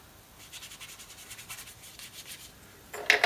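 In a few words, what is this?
paper scraping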